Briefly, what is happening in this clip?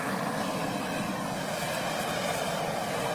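Propane gas torch burning with a steady, loud rushing noise as its flame singes the bristles off a slaughtered pig's carcass.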